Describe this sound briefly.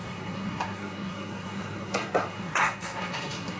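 Scattered knocks and clatter of kitchenware being handled on a counter and hob, plates and utensils set down and picked up, over a steady low hum.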